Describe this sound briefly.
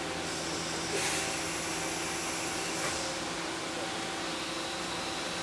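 2013 Makino A51nx CNC horizontal machining center running behind its closed enclosure: a steady machine hum carrying a few steady tones over a noise bed.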